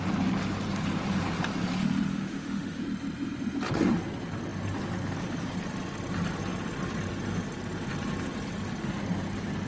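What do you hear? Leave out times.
2008 Mercury 8 hp four-stroke twin-cylinder outboard running steadily in a test tub, its propeller churning the water.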